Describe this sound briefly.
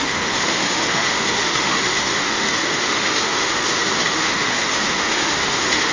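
Floodwater rushing steadily.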